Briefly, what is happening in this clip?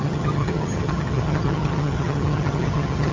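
Small motor-scooter engines running, growing slowly louder as a scooter rides closer.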